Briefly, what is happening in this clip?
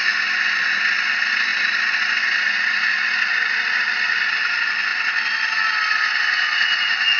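Factory LokSound Select sound decoder in an Atlas N scale EMD GP30, playing through the tiny speaker in the fuel tank: the diesel engine and turbo throttle up while drive hold keeps the model standing still.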